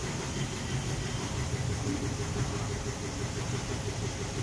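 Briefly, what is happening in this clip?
High-pressure washer jet spraying the underside of a car on a lift: a steady hiss of spray with a low drone underneath, unbroken throughout.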